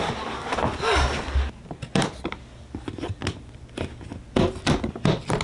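Hard plastic Pelican 1650 case bumping and scraping, with a few low thuds, for the first second and a half. Then a run of sharp clicks and snaps, about eight over four seconds, as its latches are worked open.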